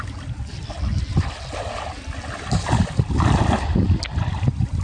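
Wind buffeting the microphone in irregular gusts, with water sloshing and splashing around men wading chest-deep through a pond.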